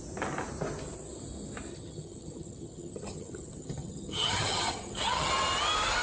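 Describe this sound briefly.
Electric drill running in several bursts.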